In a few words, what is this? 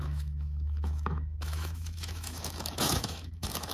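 tissue paper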